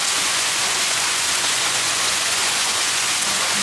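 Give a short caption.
A steady, even hiss like rain falling.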